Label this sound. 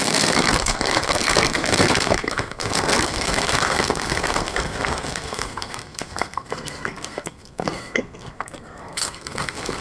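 snack bag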